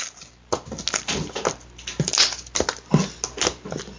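Hands kneading and pressing sticky slime with fake cereal pieces mixed in, giving irregular wet clicks and popping squelches, the loudest a little past the middle.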